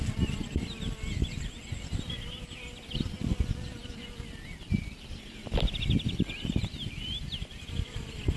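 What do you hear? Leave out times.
Flying insects buzzing around meadow flowers: a steady hum that comes and goes. High chirping trills and occasional sharp knocks and low rumbles are heard over it.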